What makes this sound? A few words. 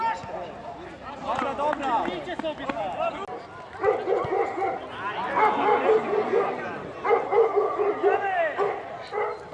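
shouting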